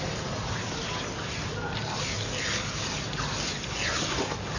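Wet sand-cement mud being squeezed and mashed by hands in a metal basin: repeated wet squishes and crumbly crackles.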